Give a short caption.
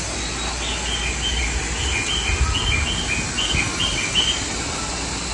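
A bird calling: a run of short, high two-note phrases.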